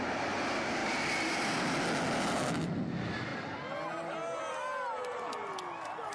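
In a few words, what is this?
jet engine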